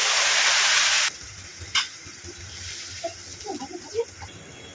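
Ground wet spice paste dropped into hot oil in a pan: a loud sizzle that falls away about a second in to a quieter sizzle. A sharp click comes near the middle.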